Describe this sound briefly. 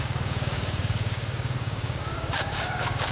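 Outdoor treetop ambience: a steady high wavering drone over a low hum.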